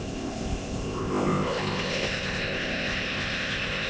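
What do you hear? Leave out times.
Cars in a roll race accelerating hard, heard from inside one of them. The engine pitch climbs through each gear and breaks at several shifts, with a red Ford Mustang GT's V8 running alongside.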